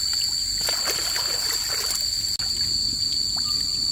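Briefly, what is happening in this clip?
Water trickling.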